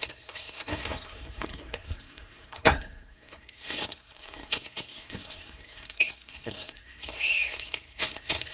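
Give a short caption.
Irregular metal clicks, clinks and scrapes of a socket and extension being worked on the lower rear shock absorber bolt of a Honda Dio scooter.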